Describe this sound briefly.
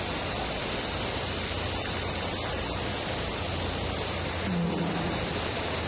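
Heavy rain falling, a loud steady hiss with a low rumble underneath.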